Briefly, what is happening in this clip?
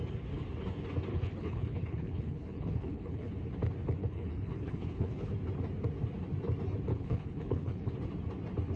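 Riding inside an R142 subway car running at speed: a steady, loud rumble of wheels and running gear, with scattered clicks as the wheels cross rail joints.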